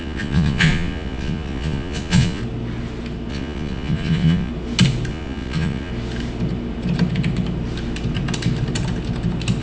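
Typing on a computer keyboard: irregular keystrokes with a few louder key clicks, over a low steady hum.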